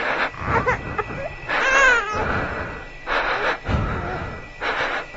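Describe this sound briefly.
A baby crying faintly in short, high, wavering wails.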